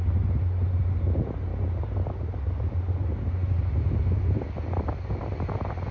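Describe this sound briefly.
Steady low rumble with wind buffeting the microphone as an Amtrak Acela trainset rolls slowly in over the station tracks.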